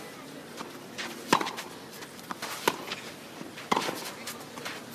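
Tennis rally on a clay court: a racket strikes the ball four times, about every second and a quarter, with fainter ticks between the hits.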